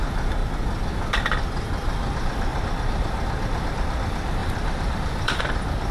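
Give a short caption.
A steady rumbling background noise.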